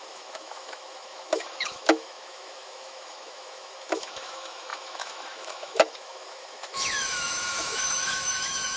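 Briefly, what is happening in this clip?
Several scattered knocks and clicks.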